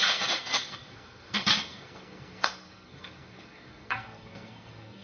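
Loaded steel barbell set back onto a power rack's hooks: a burst of metal clanks with iron plates rattling, then single sharp clanks about a second and a half and two and a half seconds in, and a softer knock near four seconds.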